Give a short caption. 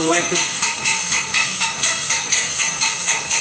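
Converted Deming water pump being turned slowly by a belt as a steam engine.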